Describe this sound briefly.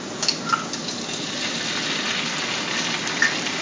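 An egg frying in the hole of a slice of bread on a stovetop griddle: a faint, steady sizzle.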